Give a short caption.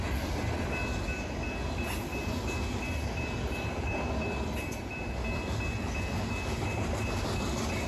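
Freight train of loaded open-top hopper cars rolling past close by at steady speed: a continuous loud rumble of wheels on the rails.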